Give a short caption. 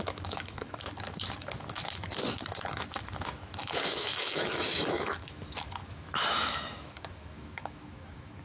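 Candy wrapper crinkling and crackling as it is handled close to the microphone, in irregular spells with short quiet gaps between.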